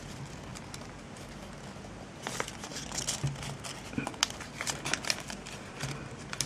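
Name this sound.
paper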